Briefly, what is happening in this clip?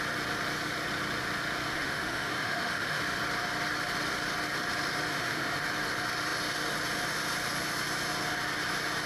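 Pressure washer engine running steadily under the hiss of high-pressure water from a surface cleaner on concrete.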